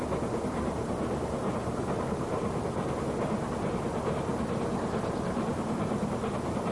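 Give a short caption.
BR Standard Class 4 4-6-0 steam locomotive No. 75078 leaving a station with a train: a steady running sound of the engine and train on the move.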